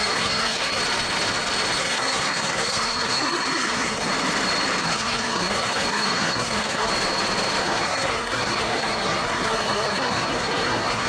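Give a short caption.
Union Pacific 844 steam locomotive running at speed, heard alongside as a steady rumble with air noise.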